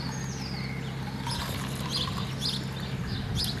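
Small birds chirping: short, high chirps, some sliding down in pitch, repeating irregularly over a steady low hum.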